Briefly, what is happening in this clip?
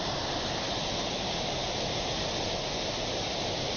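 Waterfall plunging through a narrow rock canyon: a loud, steady rush of falling and churning water.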